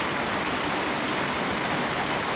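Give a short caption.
Steady rain falling: an even, unbroken hiss.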